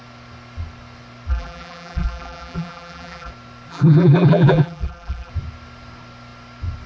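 A man's short laugh about three and a half seconds in, over a steady electrical hum, with a few soft low thumps before and after it.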